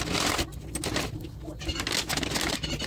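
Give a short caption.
Kraft paper delivery bags rustling and crinkling as they are opened and handled and sweets are packed into them, in irregular crackles with a few sharper rustles.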